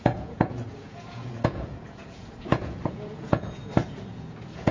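Heavy cleaver chopping goat meat on the bone against a wooden stump block: about eight sharp chops at an uneven pace.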